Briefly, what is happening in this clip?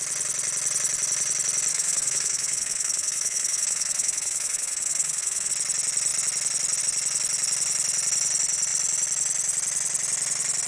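Stuart 10V single-cylinder model steam engine running fast on compressed air, a steady high-pitched whir with the rattle of its moving parts, its pitch wavering slightly.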